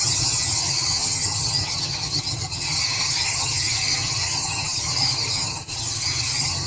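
Aerosol spray-paint can hissing steadily as a light coat of paint is sprayed on. It breaks off a few times in its last second and stops just before the end.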